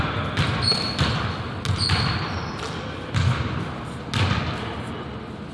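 Basketball bouncing on a hardwood gym floor in uneven, irregularly spaced thuds, with a couple of short high sneaker squeaks.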